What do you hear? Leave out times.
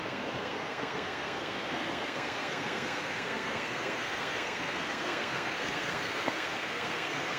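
Swollen, muddy river in flood rushing past the bank: a steady, even rush of fast-flowing water.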